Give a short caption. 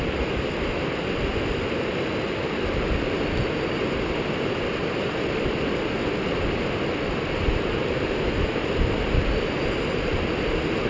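Steady rushing noise of rain and wind, growing a little louder.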